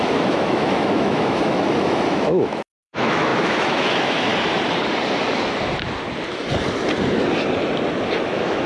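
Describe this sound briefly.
Ocean surf breaking and washing up the beach, with wind buffeting the microphone.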